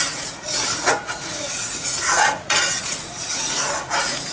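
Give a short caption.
A spatula stirring milk-and-sugar syrup in a metal pan, scraping and swishing in repeated strokes.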